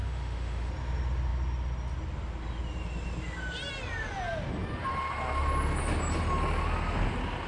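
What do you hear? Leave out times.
Garbage truck engine running steadily as the truck drives.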